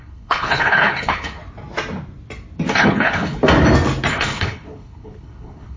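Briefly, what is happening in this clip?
Kitchen handling clatter: a plastic cutting board and a knife being picked up, carried and set down on a granite countertop.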